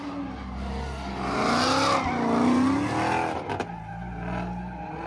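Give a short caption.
Car engines revving hard, their pitch repeatedly rising and falling, with tires squealing as cars slide and spin in a pit.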